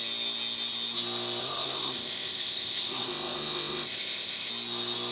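DeWalt cordless angle grinder with a cut-off wheel running steadily, making three cuts through iron balusters, each a harsh hiss of about a second, coming roughly every two seconds.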